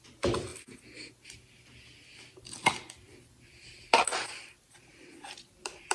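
A few faint clicks and knocks, about six spread over several seconds, with two or three close together near the end.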